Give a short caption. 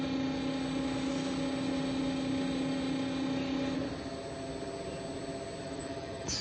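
Automatic multi-nozzle filling machine filling 5-litre bottles with edible oil. Short air hisses and clicks as the nozzles move in.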